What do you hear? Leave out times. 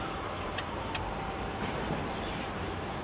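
Steady outdoor background rumble and hiss.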